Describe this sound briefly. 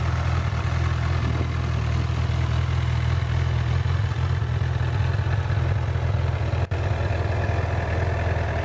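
Honda CB1000R's inline-four engine idling steadily, with no revving.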